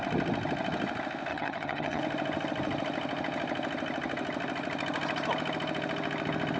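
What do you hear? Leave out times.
Kubota ZT155 single-cylinder diesel of a two-wheel walking tractor running steadily while it pulls a loaded trailer through mud.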